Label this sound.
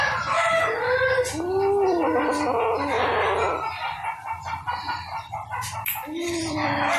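animal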